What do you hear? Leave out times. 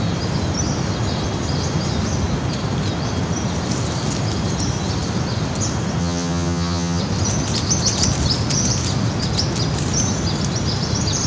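Rural outdoor ambience: many small birds and insects chirping continuously in short high calls, with a faint steady high tone, over a low steady rumble.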